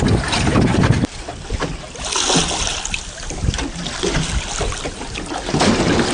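Wind buffeting the microphone with a low rumble, which stops abruptly about a second in. After that comes a quieter stretch with a few faint knocks and a brief louder swell near the end.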